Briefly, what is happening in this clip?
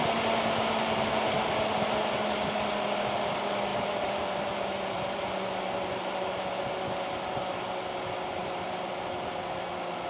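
Dell Dimension E521's large BTX CPU cooling fan running at high speed, a loud rushing whoosh with a steady hum.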